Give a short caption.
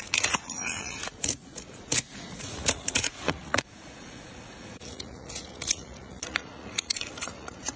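Raw spiny lobster being worked on a wooden board.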